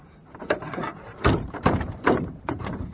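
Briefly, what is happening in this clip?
A netted catfish being swung aboard a small boat.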